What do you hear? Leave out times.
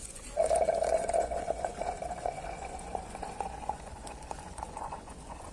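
Water poured from a brass kettle into a glass cup.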